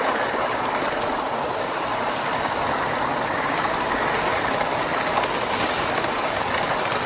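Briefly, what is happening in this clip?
1-inch-scale ride-on miniature train running along its track, wheels clattering over the rails.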